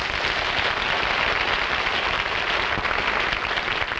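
A studio audience applauding, cutting in abruptly and holding steady as a dense crackle of clapping.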